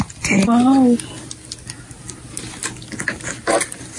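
Light clicks and taps of small plastic miniature food pieces being handled on a table, with a short hummed voice sound about half a second in.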